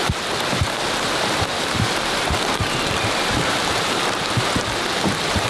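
Steady rain falling, an even hiss, with scattered soft low thumps throughout.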